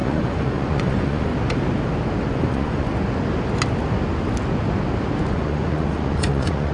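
Steady low rushing of wind and surf on the beach, with a few faint sharp clicks scattered through it.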